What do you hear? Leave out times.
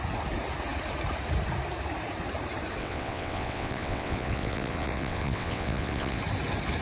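Shallow mountain stream running over rocks and boulders: a steady rush of water.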